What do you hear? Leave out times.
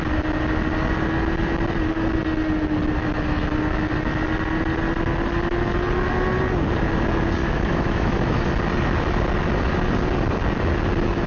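2020 Yamaha R6 inline-four with an Akrapovic full exhaust, idling with a few throttle blips.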